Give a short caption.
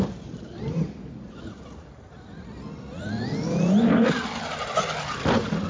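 Electric drivetrain of a Traxxas XRT RC truck on sand paddle tyres whining, its pitch rising and falling with the throttle.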